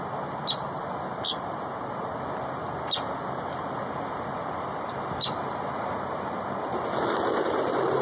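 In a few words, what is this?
grackle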